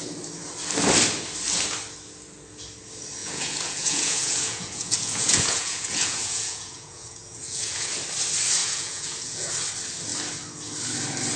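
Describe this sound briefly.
Silk Paithani saree rustling as it is handled and shaken out, in uneven swells of dry swishing with a few sharper crinkles.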